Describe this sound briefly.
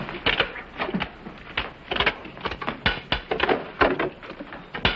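Footsteps and a busy run of short clicks, knocks and rattles as an old safe is worked open.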